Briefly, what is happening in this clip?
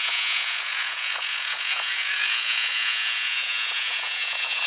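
Large lever-drag trolling reel being cranked to bring in a hooked fish, its gears rattling, over a steady loud rushing hiss of the boat's churning wake.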